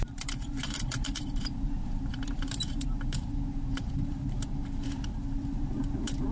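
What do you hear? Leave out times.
Small plastic clicks and taps as hands work open the back cover of a Bluetooth neckband earphone, over a steady low hum.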